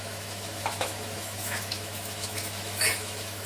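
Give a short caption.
Wooden spatula stirring thick onion-tomato masala gravy in a kadai as it sizzles, with a few scrapes against the pan.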